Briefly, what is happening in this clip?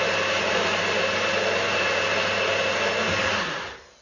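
Nutribullet blender motor running steadily, blending a fruit and yogurt smoothie.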